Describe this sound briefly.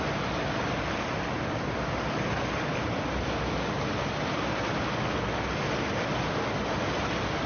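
Steady rushing of wind and water, with wind buffeting the microphone.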